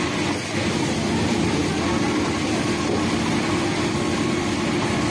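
Steady din of a garment factory sewing floor: many industrial sewing machines running at once, with a steady hum under the noise.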